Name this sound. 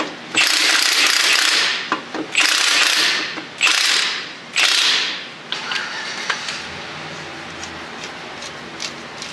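power tool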